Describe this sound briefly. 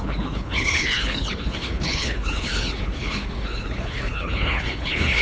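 Gulls calling.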